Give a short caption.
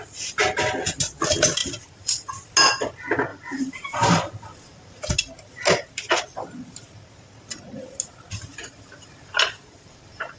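Chopped vegetables and leaves dropped by hand into a stainless steel mixer-grinder jar: scattered soft taps, rustles and light clinks.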